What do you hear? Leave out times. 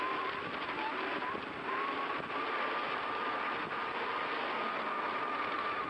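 Wind rush on the microphone and road noise from a moving bicycle.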